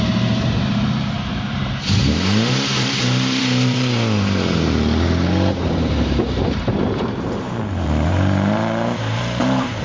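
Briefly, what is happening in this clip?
Classic car engines.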